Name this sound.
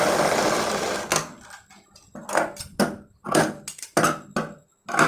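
sewing machine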